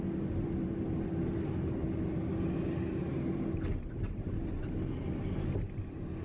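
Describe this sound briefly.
Mitsubishi Fuso Fighter truck's turbocharged diesel engine running steadily under way, heard from inside the cab, with short high whistles now and then from the turbo.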